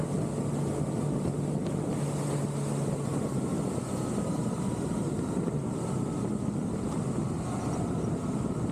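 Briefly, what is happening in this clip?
Motorcycle engine running under way with heavy wind and road noise.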